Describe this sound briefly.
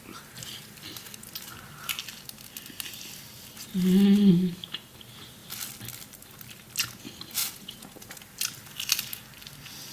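A person biting and chewing a soft sandwich close to the microphone, with soft mouth clicks and a couple of sharper crunchy bites.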